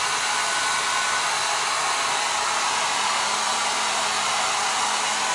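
Handheld hair dryer running steadily, blowing on a wet cat's fur.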